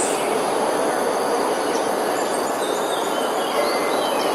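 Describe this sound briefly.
Steady outdoor ambience: an insect chorus holding several high, steady tones over a low, even background hum. A few brief high bird calls cut in.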